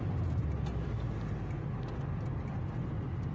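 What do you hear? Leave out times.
Car cabin noise while driving: a steady low rumble of engine and tyres on the road.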